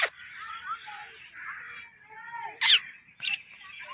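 Birds chirping and calling, with short curved chirps throughout and a few sharp, loud calls just after the start and around three seconds in.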